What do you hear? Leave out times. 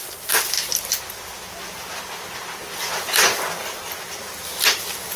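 Pressure flaking notches into a Fort Hood chert scraper: sharp clicks as small flakes snap off under a pressure flaker.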